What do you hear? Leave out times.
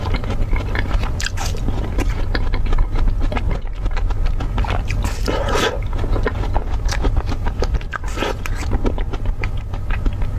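Ice cream bars being bitten and chewed close to the microphone: many short, crisp crunching bites and chewing, over a steady low hum.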